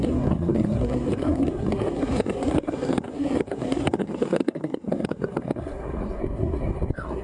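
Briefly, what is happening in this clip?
Plastic summer-bobsleigh sled running fast down its trough track: a steady loud rumble and rattle from the sled riding over the ridged track surface, with frequent knocks over bumps and joins.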